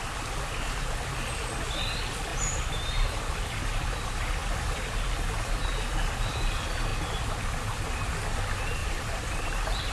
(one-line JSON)
{"title": "Chastre, Belgique - Orne river", "date": "2016-06-19 18:45:00", "description": "The quiet Orne river, recorded in the woods near the town hall of the small city called Chastre.", "latitude": "50.61", "longitude": "4.64", "altitude": "130", "timezone": "Europe/Brussels"}